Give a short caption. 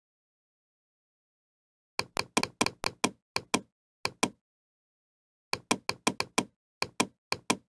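Computer mouse button clicking: a quick double click.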